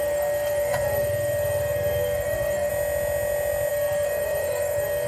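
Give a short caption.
Steady electric whine from an RC Hitachi excavator's hydraulic pump motor as the boom and arm move, with a low rumble underneath.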